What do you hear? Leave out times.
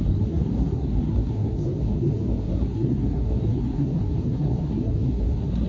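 Steady low rumble of an Airbus A320's cabin in flight, the engines and the airflow over the fuselage heard from a window seat.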